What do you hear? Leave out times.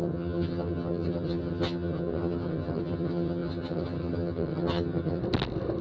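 Road bicycle riding at speed on a concrete road, heard from a camera mounted on the bike: a steady rush of wind and tyre rumble.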